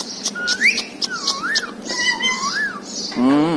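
Caged ring-necked parakeets whistling in rising and wavering tones, mixed with sharp clicks, with a short low, voice-like call about three seconds in.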